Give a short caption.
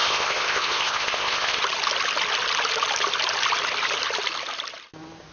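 Small mountain stream trickling and babbling over stones.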